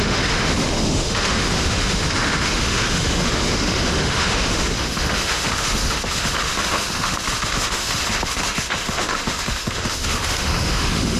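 Wind rumbling on a mountain bike's camera microphone while riding a rocky technical trail, with a dense run of rattling clicks and knocks from the bike over rocks in the middle.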